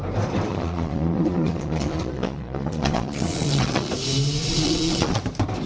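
Garbage truck's engine and hydraulics running at the hopper of a rear-end loader. The plastic wheeled carts knock and clatter against the tipper as one is set down and the next is hooked on. About three and a half seconds in, the engine revs up with a rising hydraulic whine as the cart tipper lifts and dumps the next cart.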